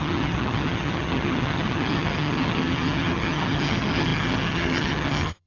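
A train running on rails: a steady rumble and rush of noise that cuts off abruptly at the very end.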